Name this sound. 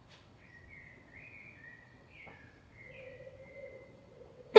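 cough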